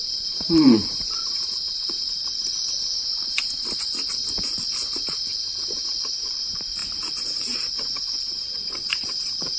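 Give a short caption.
Night insects chirring in a steady high-pitched drone.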